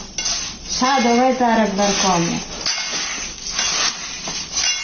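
Puffed rice (khuda muri) being mixed and squeezed by hand on a steel plate, a dry rustling crackle with a few sharp clicks. A voice sounds briefly about a second in.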